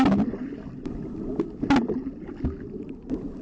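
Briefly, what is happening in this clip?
Muffled underwater rumble of moving water picked up by a submerged camera, with sharp crackling bursts several times.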